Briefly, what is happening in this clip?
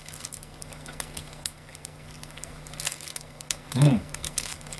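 Plastic wrapper around a large bread roll crinkling in the hand in scattered short crackles.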